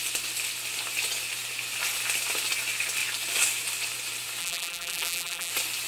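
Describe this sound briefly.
Food frying.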